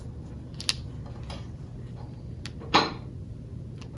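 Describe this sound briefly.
Pencil scratching on paper in short, scattered strokes.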